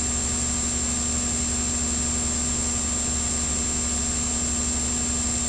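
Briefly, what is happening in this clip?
Steady electrical hum with a faint high whine and even hiss, and nothing else: the background noise of a silent film's soundtrack transfer.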